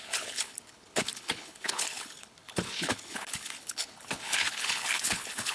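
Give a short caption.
Wet mud being dug out with a bamboo pole and by hand in shallow muddy water: irregular sharp knocks and scrapes, with sloshing and splashing of the muddy water.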